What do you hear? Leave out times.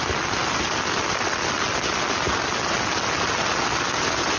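Light crinkling and clicking handling sounds.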